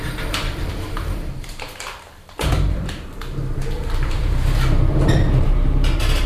cologne, neusserstr, backyard building, elevator
soundmap nrw: social ambiences/ listen to the people - in & outdoor nearfield recordings